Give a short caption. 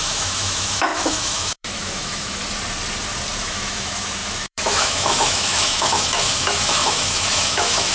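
Chopped cabbage, chicken and vegetables sizzling in oil in a nonstick wok.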